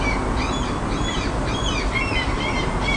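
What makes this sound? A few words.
bird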